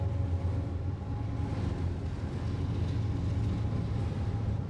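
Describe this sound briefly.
Florida East Coast freight train passing at speed: its diesel locomotives run with a deep steady drone and the horn sounds in long held tones.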